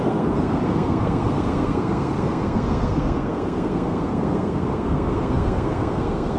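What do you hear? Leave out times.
Steady rush of sea surf breaking on the beach, mixed with wind buffeting the microphone.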